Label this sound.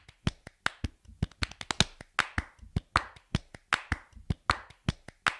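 clapping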